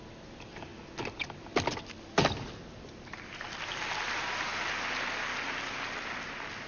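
A few sharp thumps of a gymnast's feet landing on a balance beam, the last, about two seconds in, the loudest, followed by audience applause that swells and then fades over the next three seconds.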